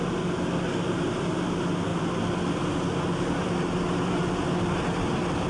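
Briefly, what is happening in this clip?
A semi-truck's diesel engine runs at a slow crawl as it passes close by.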